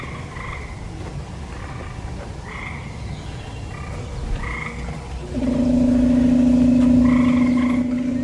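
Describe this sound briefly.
Frogs calling in an outdoor evening chorus.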